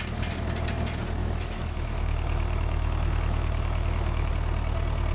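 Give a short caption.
David Brown 995 tractor's three-cylinder diesel engine running steadily while pulling a hay rake.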